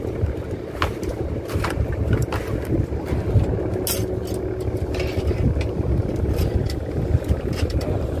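Small boat engine running steadily at low speed, with scattered light knocks and clicks over it.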